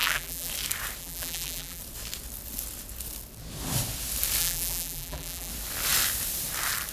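Dry grated soap shavings crunching and rustling as hands scoop, squeeze and press into a loose pile, in a string of soft crisp crunches, with a dull thud about three and a half seconds in as the hands push down into the heap.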